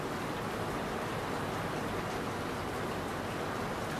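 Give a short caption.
Steady rain falling, a constant even hiss with no separate drops or other events standing out.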